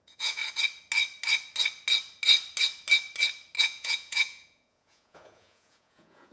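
A steel file scraped quickly back and forth across the edge of a hardened high-carbon bearing-ball Damascus blade, about fourteen strokes at roughly three a second, each with a ringing tone from the steel. This is a file test of the blade's hardness after the quench.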